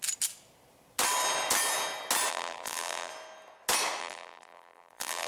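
Six shots from a 9mm HK P30 pistol, four in quick succession about half a second apart, then two more at longer gaps. Each shot is followed by a slowly fading metallic ringing.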